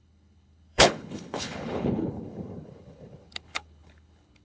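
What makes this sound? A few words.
rifle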